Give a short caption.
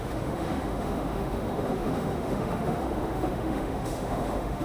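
Steady low rumble and hiss of ambient noise under a covered market hall's glass-and-iron roof, with no distinct events standing out.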